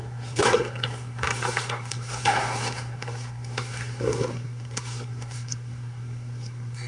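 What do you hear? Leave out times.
Handling noise from an old plastic oscillating desk fan being moved and its cord freed: scattered knocks and rustles.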